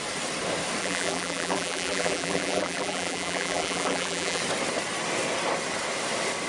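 Electric pressure washer running at full pressure, its water jet hissing steadily against wooden fence boards, with a faint steady whine from the machine under the spray.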